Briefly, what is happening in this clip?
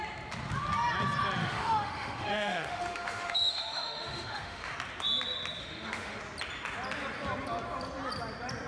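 Basketball game sound in a large echoing gym: a ball bouncing on the hardwood floor under overlapping shouting voices of players and spectators.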